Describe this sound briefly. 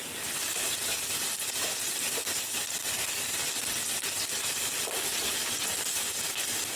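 Sliced shallot and herbs (bay, sage, rosemary) sizzling gently in a couple of spoonfuls of oil in a non-stick frying pan, a steady hiss with scattered crackles, stirred with a wooden spoon.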